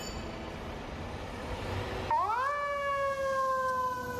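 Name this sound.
siren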